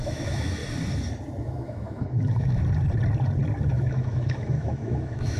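Scuba diver breathing through a regulator underwater: a hiss of inhalation lasting about a second shortly after the start, then a burst of exhaled bubbles, and a second inhalation hiss near the end.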